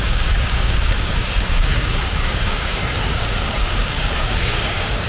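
T-bone steaks sizzling in a cast-iron pan over a wood fire: a steady crackling hiss, with a low rumble underneath.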